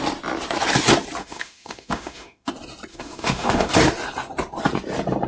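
Thin cardboard box being torn open by hand: irregular ripping and crinkling, with the sharpest rip about three and a half seconds in.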